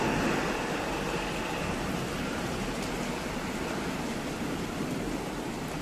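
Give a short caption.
Thunder rumbling.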